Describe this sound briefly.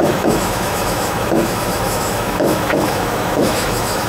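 Stylus writing on an interactive display board: a run of faint, short taps and scratching strokes, unevenly spaced, as a word is handwritten.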